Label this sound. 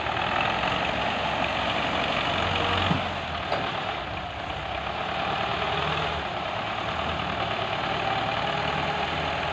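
tractor engine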